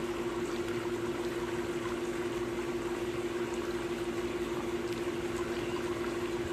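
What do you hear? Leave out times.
Pool water splashing and trickling steadily, over a constant low hum.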